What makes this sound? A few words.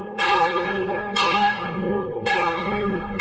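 church bell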